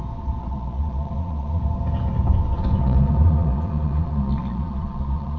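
Sound-art playback of field recordings of work machinery, mixed through speakers: a steady low rumble under several humming tones, with a few sharp clicks, the clearest near the end.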